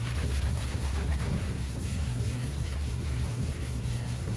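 Lint-free cloth rubbing steadily over a waxed, chalk-painted wooden dresser front, buffing the soft furniture wax to a sheen.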